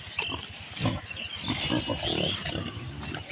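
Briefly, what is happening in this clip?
Several pigs grunting repeatedly while rooting and feeding.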